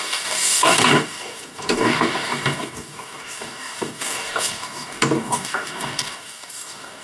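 Scattered light metallic clicks and scraping from a hand tool being worked on a copper water pipe, at the shutoff on the supply line. The loudest clatter comes about half a second in, with smaller clicks later.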